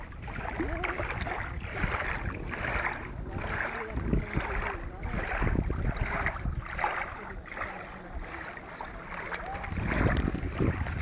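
Wind buffeting the microphone in gusts, strongest late on, over small waves lapping at the lake shore.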